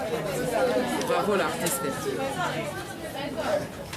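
Speech only: people talking, with no other sound standing out.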